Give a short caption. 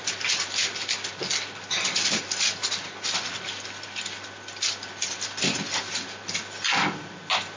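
Entlebucher Mountain Dog puppies, 37 days old, walking and scrabbling over newspaper spread on the floor: a run of small rustles and claw clicks.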